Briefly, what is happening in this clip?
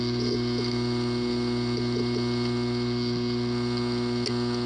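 Hard drive with a physically damaged disk assembly running with a steady hum and irregular sharp clicks.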